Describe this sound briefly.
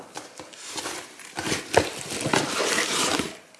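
Cardboard box being unpacked: the box, its flaps and plastic-wrapped cardstock sheets rustling and crinkling as they are handled, with a few small knocks on the table.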